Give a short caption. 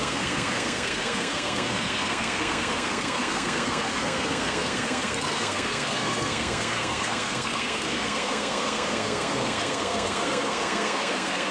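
Steady running noise of a miniature railway train carrying its passengers along the track: wheels on the rails making an even hiss that does not let up.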